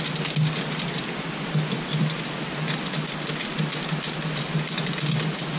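Small Phillips screwdriver turning tiny screws out of a plastic mini-drone casing: scattered light clicks and ticks, with one sharper click about half a second in.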